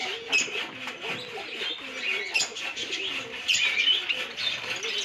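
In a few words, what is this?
birds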